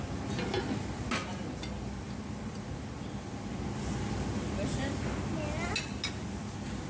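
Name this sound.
serving spoon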